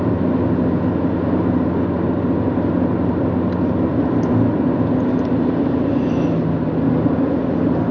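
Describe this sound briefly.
Mercedes-Benz W124 heard from inside the cabin while driving: a steady engine hum over tyre and road noise.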